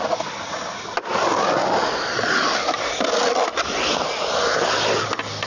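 Skateboard wheels rolling on a concrete bowl, the roar rising and falling in pitch as the board carves up and down the transitions. Several sharp clacks of the board and trucks striking the concrete punctuate it, a cluster of them near the end.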